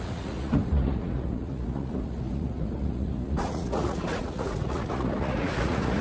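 Thunderstorm: thunder rumbling over steady heavy rain, with a sharp crack of thunder a little over half a second in and a crackling peal around the middle.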